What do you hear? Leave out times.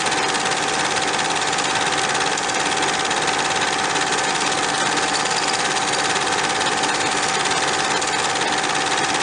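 A steady mechanical whir with a constant high hum, unchanging in level.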